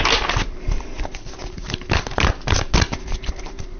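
A deck of tarot cards being shuffled and handled by hand: a run of quick, irregular card strokes and snaps, several a second.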